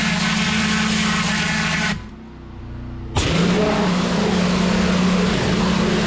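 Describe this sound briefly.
Pressure washer lance blasting block paving: a steady hiss of the water jet over the machine's steady low hum.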